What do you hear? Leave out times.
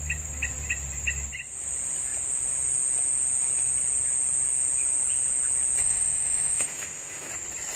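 Steady high-pitched insect drone.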